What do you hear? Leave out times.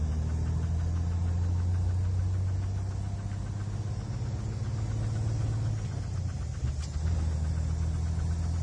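Diesel engine of a Peterbilt 352 cabover truck, heard from inside the cab, pulling away with heavy throttle while the transmission is stuck in high range. The engine note rises and drops back several times as it works up through the gears.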